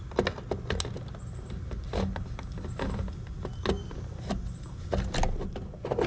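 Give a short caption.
A dog barking now and then over scattered clicks and knocks from hand work on the air-conditioning unit's wiring and panel. A steady low hum runs underneath.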